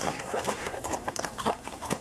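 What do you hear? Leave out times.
Close-miked chewing and mouth sounds of Spam kimchi fried rice being eaten, with a plastic spoon scraping and clicking on the plate.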